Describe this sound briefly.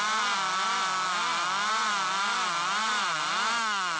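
Two two-stroke chainsaws rip-sawing a log of ulin (Bornean ironwood) lengthwise, both running at high speed.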